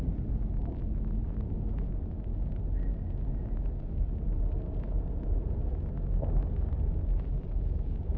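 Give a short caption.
A deep, continuous rumble, heavy in the low end.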